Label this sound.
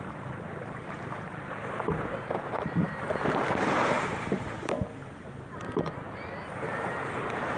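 waves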